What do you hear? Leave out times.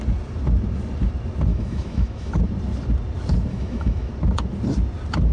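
Ford F-150 King Ranch pickup running, heard from inside the cab as an uneven, pulsing low rumble, with a few sharp clicks.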